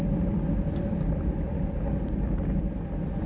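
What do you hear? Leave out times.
Steady rumble of wind buffeting a bike-mounted action camera's microphone, mixed with the road noise of bicycle tyres rolling on wet asphalt, while riding at speed in a group of cyclists.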